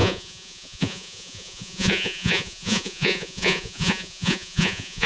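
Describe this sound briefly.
Kitchen knife chopping shredded cabbage on a cutting board: a few scattered knocks.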